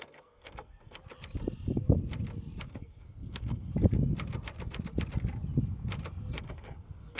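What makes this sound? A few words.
typewriter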